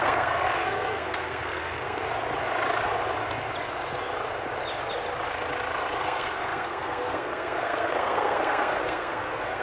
Bute Park, Cardiff - Walking Through Bute Park, Cardiff
Walking through Bute Park, Cardiff, 4.45pm, Saturday 26th March 2011. On my way back to the hotel I was staying at from RWCMD.
The Police helicopter is patrolling the area as the Wales versus England football European Championship qualifying match draws to a close at the nearby Millennium Stadium. (England won 2-0)...I have a squeaky bag over my shoulder!